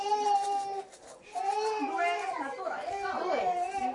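A young child's high-pitched, wavering cry or whine without words: one long held cry in the first second, then more after a short pause.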